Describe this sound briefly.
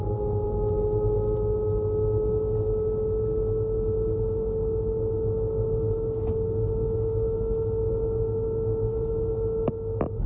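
Inside a moving route bus: steady engine and drivetrain drone over low road rumble, with a strong steady whine.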